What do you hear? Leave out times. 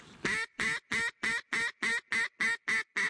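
Echo single-reed, Arkansas-style duck call blown in quick, evenly paced runs of quacks.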